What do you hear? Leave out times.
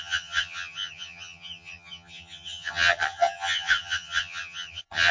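A looped comic sound clip: a warbling, bird-like whistle over quick clicks and bursts of giggling.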